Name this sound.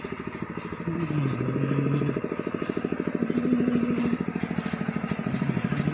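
engine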